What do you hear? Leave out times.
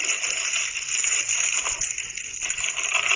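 Steady hissing noise.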